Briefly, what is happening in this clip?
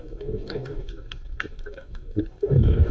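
Scuba diver's breathing heard underwater.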